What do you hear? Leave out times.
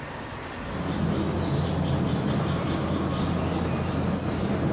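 Outdoor ambience.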